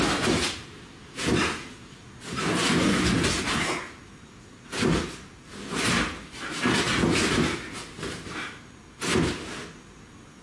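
Dogs romping on a bed: paws thumping and scuffling on the mattress in a series of short bursts, about eight over ten seconds, with quiet gaps between.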